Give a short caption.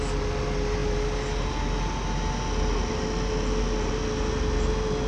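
Hydraulic piling rig's engine and hydraulic power pack running steadily with a constant droning tone, the hammer not striking.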